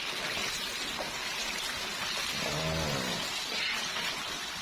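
Crispy battered chicken frying in a wok of hot oil, sizzling steadily, as the done pieces are scooped out with a metal skimmer. A sharp clink right at the start is the loudest moment, and a second brief clatter comes about four seconds in.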